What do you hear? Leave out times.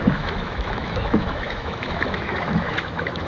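Dragon boat under way.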